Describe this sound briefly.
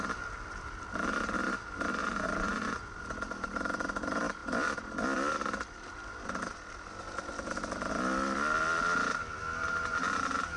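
Kawasaki KDX220 two-stroke dirt bike engine running while ridden, the throttle opened and closed so the revs rise and fall.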